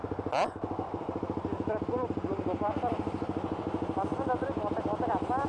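Small motorcycle engine idling with a steady, rapid even pulse, plus a short loud burst about half a second in.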